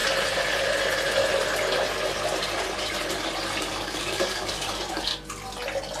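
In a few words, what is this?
water tap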